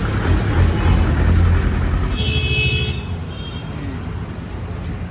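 Road traffic: a motor vehicle passing close by, its engine rumble loudest about one and a half seconds in. A short vehicle horn toot sounds about two and a half seconds in, with a fainter, briefer one just after.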